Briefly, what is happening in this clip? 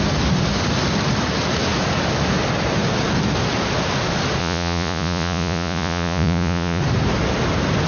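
Steady rain with rolling thunder rumbling low underneath.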